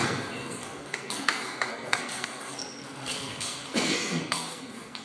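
Table tennis ball clicking: a few light bounces about a third of a second apart, then the sharper hits of a serve and rally, ball on bat and table.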